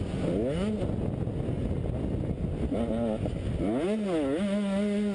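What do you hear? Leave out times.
Motocross bike engine under hard throttle.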